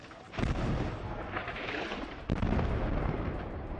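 Explosions of a strike on a high-rise apartment building: a loud blast about half a second in, a second sharp blast about two and a half seconds in, and a sustained rumble of falling debris between and after them.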